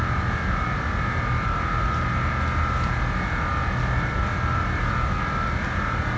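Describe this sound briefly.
Steady low hum with a faint, constant high whine and a few faint ticks.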